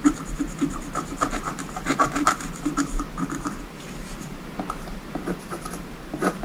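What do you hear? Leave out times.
Wooden stylus scratching the black coating off a scratch-art sheet: quiet, quick little scratching strokes, with a few short pauses.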